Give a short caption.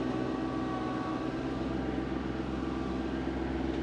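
TYM compact tractor's diesel engine running steadily under load as its front-end grapple drags a felled tree through brush.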